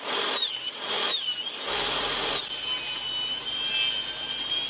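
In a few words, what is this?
table saw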